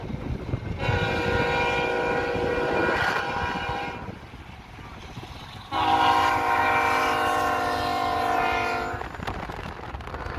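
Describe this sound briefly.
Iowa Interstate diesel locomotive's multi-chime air horn sounding two long blasts.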